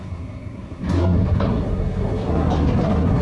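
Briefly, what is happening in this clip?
The power-operated sliding car doors of a 1992 Stricker hydraulic elevator opening. A faint steady hum comes first.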